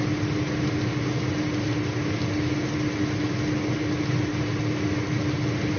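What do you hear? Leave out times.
Chicken pieces frying in oil in a wok, a soft sizzle under a steady machine hum with a constant low tone.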